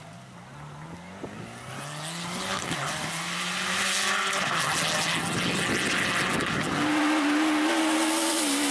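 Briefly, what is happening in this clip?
BMW 3 Series rally car engine at full throttle on a stage, growing loud as it approaches.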